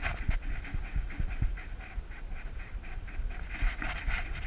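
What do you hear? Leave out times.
A dog panting hard and rhythmically right at the microphone while it trots, in several stretches, over low rumble and frequent soft knocks from the jostling harness-mounted camera.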